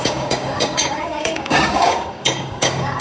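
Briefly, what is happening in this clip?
Workshop machinery running with a steady hum.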